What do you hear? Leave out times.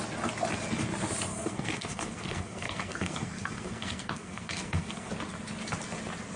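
A Welsh corgi gnawing a rawhide chew.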